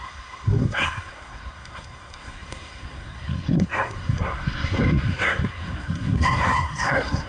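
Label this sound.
dog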